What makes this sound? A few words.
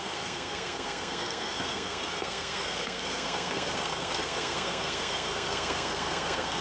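locomotive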